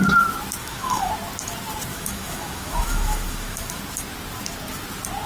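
Metal knitting needle tips clicking together faintly and irregularly as stitches are purled.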